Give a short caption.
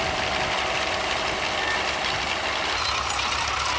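Crawler tractors pulling ploughs, their engines running steadily throughout.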